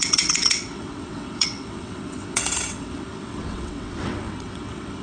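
A fork rapidly beating an egg in a small cup, clicking against its sides, stops less than a second in. A single click follows, then a short scraping clatter about two and a half seconds in.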